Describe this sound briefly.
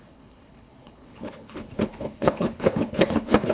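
Kitchen work knocking on a hard surface.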